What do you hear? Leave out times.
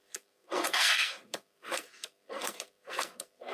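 Small metal magnetic balls clicking as they snap together, in quick runs of clicks, alternating with stretches of scraping and rattling as strips and chains of balls are slid across the table and pressed into place.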